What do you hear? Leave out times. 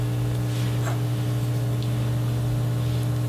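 Steady low electrical hum of room tone, with a few faint, soft clicks and rustles over it.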